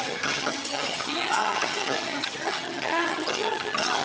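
Onlookers' voices talking and calling out in a busy, echoing indoor hall, with a few faint knocks.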